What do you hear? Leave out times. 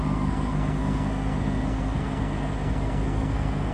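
Hamann-kitted BMW M5's twin-turbo V8 running and blipped through its quad exhaust, in several short cuts with brief breaks.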